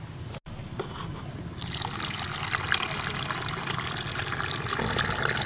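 Thick brown liquid poured from a plastic basin into a plastic jar packed with cucumber pieces, splashing and trickling over them. The pour starts about one and a half seconds in and then runs steadily, after a few faint handling clicks.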